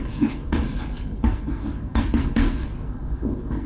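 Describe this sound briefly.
Chalk writing on a chalkboard: irregular short scratches and taps as a formula is written stroke by stroke, with brief pauses between strokes.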